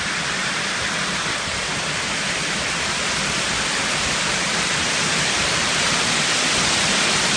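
Water of a stepped cascade fountain pouring over two tiers of stone ledges into a shallow pool: a steady rushing splash that grows slightly louder.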